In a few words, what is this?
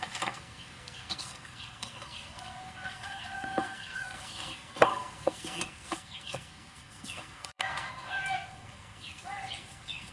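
chicken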